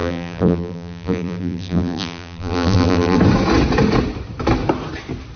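Plastic spreader scraping and pressing wet resin into carbon fiber cloth on a wooden board, with a couple of sharp knocks, under indistinct voices.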